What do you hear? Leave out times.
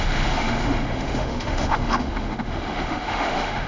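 Chevrolet Colorado ZR2 Bison pickup driven hard through mud in two-wheel drive with the diff locked, its engine running at high revs with the pitch rising and falling over wheelspin and churning mud and water.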